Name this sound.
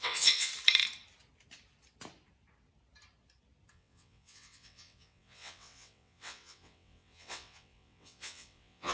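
hammer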